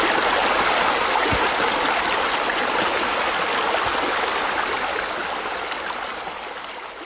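Steady rush of running water, fading out over the last three seconds.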